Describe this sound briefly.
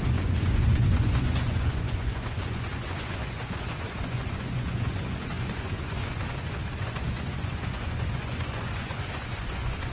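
Thunder rolling over steady rain.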